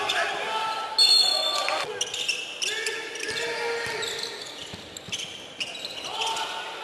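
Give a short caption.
Live basketball game sound in an arena hall: voices of players and spectators calling out, over a ball bouncing on the court.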